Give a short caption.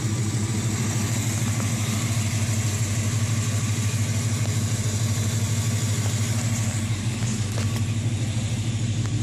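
1995 GMC 1500's 5.7-litre TBI V8 with aftermarket headers, idling steadily with an even, regular exhaust pulse, freshly started.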